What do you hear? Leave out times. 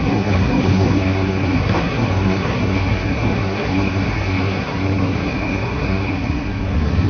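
JR East E235-1000 series electric train pulling out of an underground platform.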